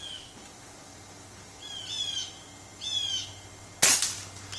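A .22 AirVenturi AvengeX PCP air rifle fires one shot about four seconds in, a single sharp report. Before it, a bird calls three times in short high chirps.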